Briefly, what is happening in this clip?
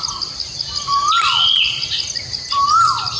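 Bird chirping.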